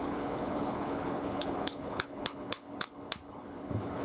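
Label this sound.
knife parts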